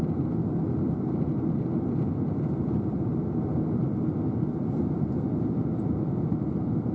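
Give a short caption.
Boeing 747-400 in flight, heard inside the passenger cabin beside the wing: a steady, loud, deep rush of engine and airflow noise that does not change.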